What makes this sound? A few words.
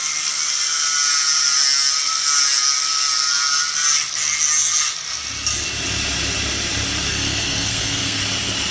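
power drill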